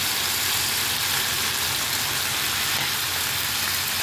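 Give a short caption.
Chicken thighs frying in an oiled cast-iron skillet: a steady, dense sizzle.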